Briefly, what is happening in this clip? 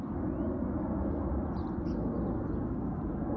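Twin-engine jet airliner climbing out overhead after takeoff: a steady engine rumble with a high whine whose pitch slowly falls.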